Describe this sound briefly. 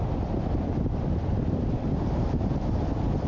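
Steady low rumble of a moving car's road and wind noise, with wind buffeting the microphone.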